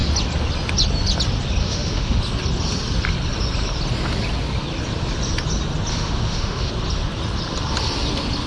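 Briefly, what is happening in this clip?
Outdoor background noise: a steady low rumble with many short, high ticks and chirps scattered through it.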